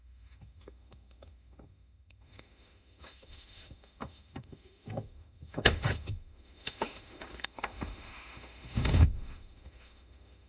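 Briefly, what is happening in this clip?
Handling sounds inside a vehicle cabin: clicks, scrapes and rustles as a hand works at a seat beside the door pillar, with two heavy thumps.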